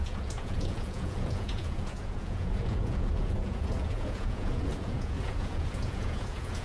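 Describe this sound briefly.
Steady heavy rain with fine drop patter.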